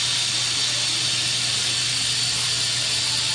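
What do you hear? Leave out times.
Budget quadcopter drone hovering in place, its four small motors and propellers giving a steady whir and hiss.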